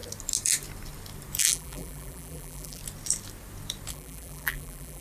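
A few crisp crackles from shrimp shells in the eating: a close pair about half a second in, the loudest pair about one and a half seconds in, then fainter ones.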